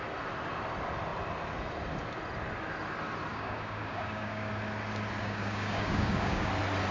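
Distant jet engine noise from a TAP Airbus A320 climbing away after take-off, a steady wide rushing roar. About four and a half seconds in, a steady low hum comes in and grows louder.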